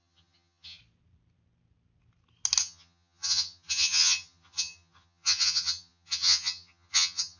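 The metal zoom head of a jump starter's built-in LED flashlight being twisted and slid to change the beam width. It makes a run of short scraping clicks, a little under two clusters a second, starting about two and a half seconds in after one faint click.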